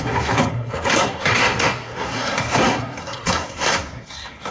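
Cut steel plate clanking and scraping against the steel slats of a CNC plasma table's bed as it is worked loose and lifted out. It comes as a run of irregular clanks and scrapes, busiest in the first two seconds.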